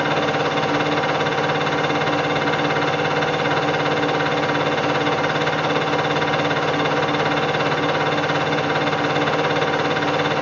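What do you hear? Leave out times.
8mm film projector running: a steady motor hum with the even whirr of the film transport, unchanging in pitch and level.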